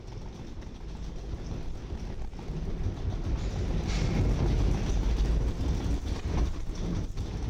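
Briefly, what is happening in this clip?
Subway station noise with footsteps and scattered clatter.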